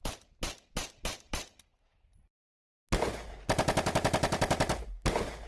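A PPS-43 submachine gun in 7.62×25mm Tokarev firing about eight sharp, echoing shots, two or three a second, that stop at a sudden cut. After a short silence comes a long, rapid run of automatic gunfire over a heavy low rumble.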